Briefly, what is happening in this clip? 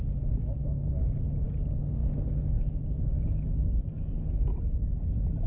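A boat motor running.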